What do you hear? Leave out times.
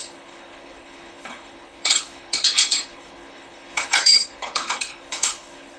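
Scattered clinks and knocks of metal on metal as a cylinder block is handled and unclamped from an angle plate on a milling machine table, over a faint steady low hum.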